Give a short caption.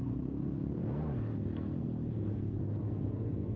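Dirt bike engines running over a steady low drone, with the revs rising and falling.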